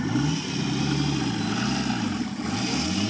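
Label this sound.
SUV engine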